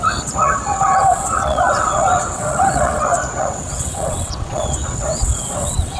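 A pack of beagles baying faintly, many short overlapping calls, as the hounds run a rabbit's trail.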